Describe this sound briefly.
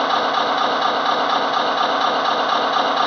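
Sound unit of a Tamiya Scania R620 6x6 RC dump truck playing a simulated truck diesel through its loudspeaker.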